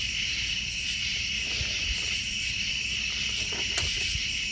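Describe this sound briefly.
Night insects chirping in a steady, high-pitched chorus.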